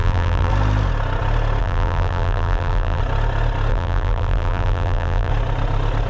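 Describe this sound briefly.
Suzuki Bandit 1200's inline-four engine running at low speed, heard close from the handlebars.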